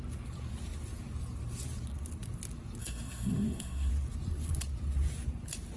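Scissors snipping through bunches of water spinach stems: three sharp snips, about two and a half, four and a half and five and a half seconds in.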